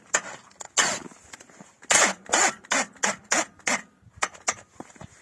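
Makita DF331D cordless drill-driver run in about a dozen short trigger bursts, its motor whine rising and falling with each, driving a screw into a galvanised steel gate hinge bracket.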